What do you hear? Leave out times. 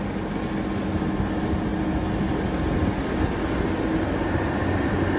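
JCB Fastrac tractor running under load, driving a front-mounted, direct-driven Major rotary mower that chews through a wet quadrant bale of wheat straw.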